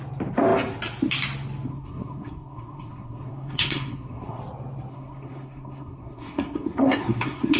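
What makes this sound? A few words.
voice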